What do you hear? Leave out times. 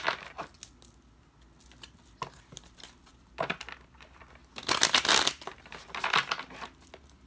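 Tarot cards handled while a reading is drawn.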